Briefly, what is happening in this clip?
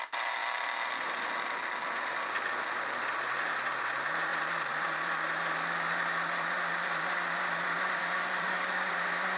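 Countertop electric blender motor running under load, liquidizing guava paste and guaraná soda into a thick cream. It starts abruptly, cuts out for an instant just after starting.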